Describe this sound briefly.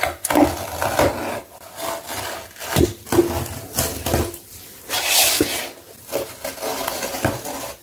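A cardboard box being opened by hand: packing tape tearing and cardboard flaps scraping, with several sharp knocks of the box along the way.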